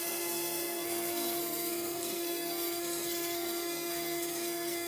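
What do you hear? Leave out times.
Paint spray gun spraying a coat of paint.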